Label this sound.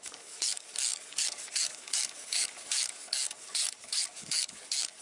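ratchet wrench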